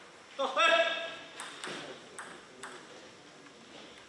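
A short, loud shout about half a second in, then four or five light ping-pong ball bounces, ticking at uneven intervals as a player bounces the ball before serving.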